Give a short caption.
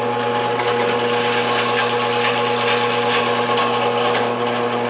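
Drill press motor running with a steady hum while it drills small holes with a 1/16-inch bit through a paper pattern into wood.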